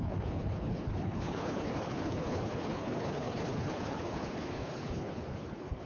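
White-water river rapids rushing, a steady hiss of fast water that gets louder and brighter about a second in. Wind rumbles on the microphone at the start.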